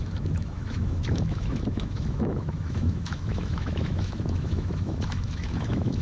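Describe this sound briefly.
Wind rumbling on a bow-mounted camera microphone over the splash and swish of paddle blades on a surfski being paddled forward, stroke after stroke, with water running along the hull.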